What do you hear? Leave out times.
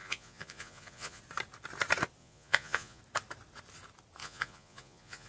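Plastic laptop-charger housing being handled and fitted back together, giving scattered light clicks and rustles.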